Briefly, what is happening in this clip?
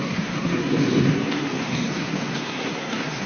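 Light rain falling steadily on flat rooftops: an even hiss with scattered drip ticks.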